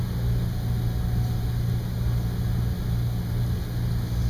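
Steady low hum of room background noise, with no marker squeaks or other sounds standing out.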